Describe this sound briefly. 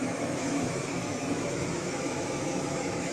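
Gas blowtorch running with a steady hiss, singeing the hair off a hanging carcass.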